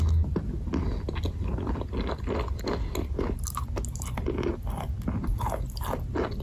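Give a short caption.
A chalk bar coated in clay paste being bitten and chewed up close, with many irregular crunches throughout.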